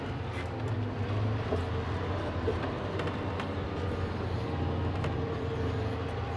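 Caterpillar 735 articulated dump truck's diesel engine running steadily, heard from inside the cab as the truck drives down a ramp, with a few light clicks and rattles.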